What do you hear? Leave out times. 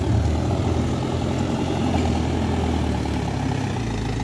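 Mitsubishi Fuso minibus's diesel engine running at low speed on a rocky track, growing steadily louder as it approaches, with a few sharp clicks along the way.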